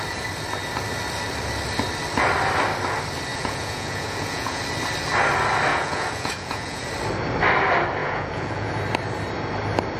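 Steady workshop machinery running, swelling louder about every three seconds. Near the end come sharp light taps of a hand hammer on a scissors blade laid on a small steel anvil stake.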